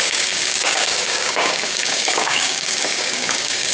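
Fried potatoes with bacon and onions sizzling in oil in a frying pan, a steady hiss broken by scattered sharp clicks as the pan is worked.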